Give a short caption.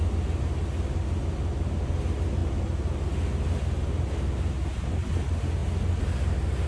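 Heavy wind buffeting the microphone on a moving boat, over the rushing of the churned-up wake water.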